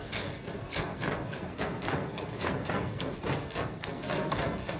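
Many dancers' trainer-clad feet landing on a stage floor in unison, making a steady rhythm of thuds at about three a second.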